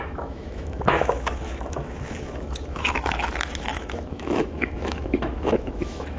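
Close-up eating sounds: biting and chewing food, with short crunchy, crackly clicks scattered through.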